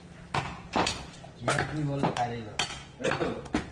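A butcher's chopper cutting a goat leg through meat and bone on a wooden chopping block: about six sharp, separate blows at an uneven pace. A voice is heard briefly in the middle.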